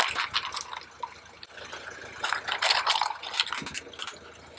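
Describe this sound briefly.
Car tyre rolling over thin plastic pieces on gritty concrete, the plastic crackling and snapping as it is flattened and broken, in uneven bursts with scattered clicks between them.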